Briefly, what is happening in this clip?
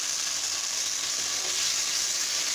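Freshly added chopped tomatoes sizzling in hot sesame oil in a clay pot as a wooden spatula stirs them, a steady loud frying hiss.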